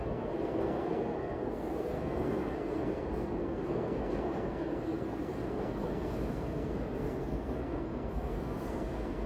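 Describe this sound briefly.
R46 subway train pulling into the station and braking to a stop: a loud rumble of steel wheels on rail that slowly fades.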